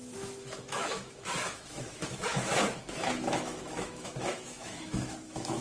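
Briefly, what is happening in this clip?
Cardboard packaging being handled.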